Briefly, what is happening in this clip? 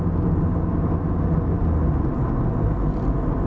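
Mitsubishi Eclipse GSX's turbocharged four-cylinder engine, heard from inside the cabin at speed, over steady tyre and wind noise.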